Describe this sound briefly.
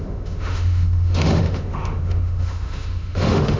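Heavy work noise echoing in a large steel hall.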